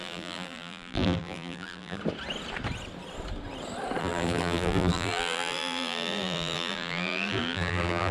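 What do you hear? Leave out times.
Arrma Fury brushed electric RC short-course truck being driven hard: the motor whines up and down in pitch as the throttle is worked, over a scrabbling noise of tyres on grass and concrete.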